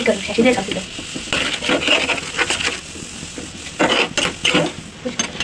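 A metal utensil clinks and scrapes against a pan as a block of instant ramen is stirred in boiling water, over the water's steady bubbling. There is a sharp click about a second in and a quick run of clinks around three and a half to four and a half seconds in.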